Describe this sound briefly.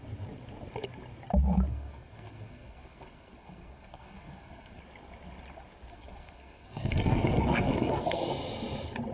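Scuba diver breathing through a regulator underwater.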